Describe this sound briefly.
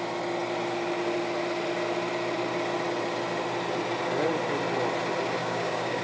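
Steady mechanical whir with a constant hum, unchanging throughout.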